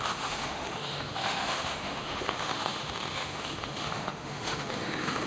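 Silicone spatula stirring and folding thick, sticky orange paste in a saucepan, faint wet scraping with many small clicks. The paste is being cooked down until it thickens.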